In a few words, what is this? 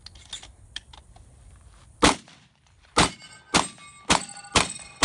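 shotgun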